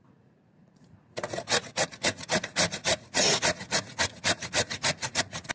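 Peeled raw carrot grated on the fine holes of a stainless steel box grater: quick rasping strokes, about five a second, starting about a second in and stopping just before the end.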